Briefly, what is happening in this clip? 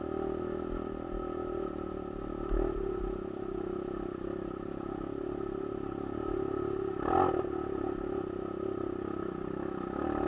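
Kawasaki KLX150 trail bike's single-cylinder four-stroke engine running steadily while riding a dirt trail, with a few sharp knocks from the bike over bumps.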